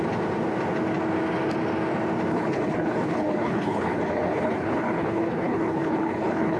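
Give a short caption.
A 620 hp Case IH Steiger Quadtrac's diesel engine is heard from inside the cab, working under heavy load as it pulls a nine-shank ripper through very hard, dry ground. It is a loud, steady drone with a slight rise and fall in pitch.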